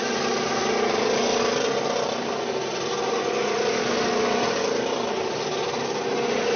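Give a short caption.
Motorcycle engine running loud at high revs, its pitch wavering up and down slightly.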